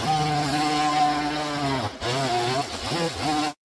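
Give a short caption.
Stihl MS 170 chainsaw's small two-stroke engine revving and carving into wood, its pitch rising and falling as it speeds up and slows under the cut.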